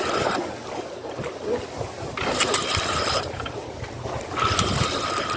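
Large spinning reel whirring in three spells of about a second each as the line is wound in on a hooked mullet.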